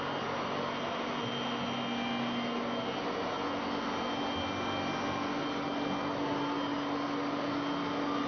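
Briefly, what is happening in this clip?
Machinery of a biomass district-heating plant running: a loud, steady rushing hum with a few steady tones in it.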